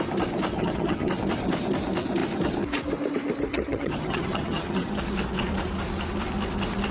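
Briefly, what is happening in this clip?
Automatic agarbatti (incense stick) making machine running: a fast, even mechanical clatter over a steady motor hum as it extrudes masala coating onto the sticks.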